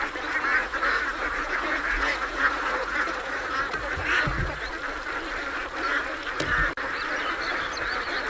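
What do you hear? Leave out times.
A large flock of domestic ducks quacking together in a dense, continuous chorus of overlapping calls.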